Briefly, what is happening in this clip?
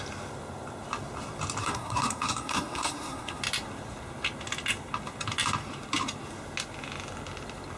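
Screwdriver working the screws and handling of the metal power-pack plate as the battery assembly is taken out of a Keithley 197 multimeter.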